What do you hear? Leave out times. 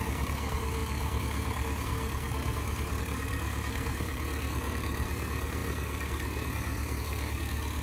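Heavy diesel equipment engine running steadily.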